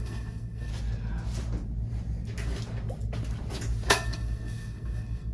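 Room tone with a steady low hum, faint handling or movement noise, and one short knock about four seconds in.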